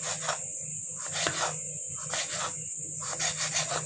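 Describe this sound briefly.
Kitchen knife cutting raw potato slices into sticks on a wooden chopping board: about eight short, soft knocks of the blade through the potato onto the board, spaced irregularly.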